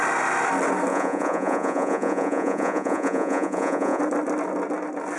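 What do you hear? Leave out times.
Engine running steadily and loudly.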